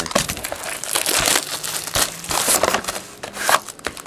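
Crinkling and tearing as a sealed trading-card hobby box is unwrapped and its cardboard lid pulled open by hand: an irregular run of crackles and rustles.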